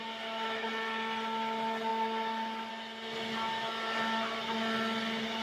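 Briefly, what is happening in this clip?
CNC router spindle milling grooves into a wooden door panel.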